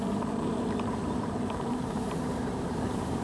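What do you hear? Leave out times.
Steady road rumble from riding a Xiaomi M365 Pro electric scooter, with scattered short clicks and knocks through it.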